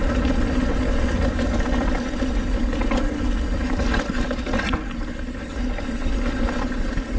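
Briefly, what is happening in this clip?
Wind rushing over the action-camera microphone and tyres rolling over a dirt trail on a Trek Roscoe hardtail mountain bike, with knocks and rattles from the bike over bumps.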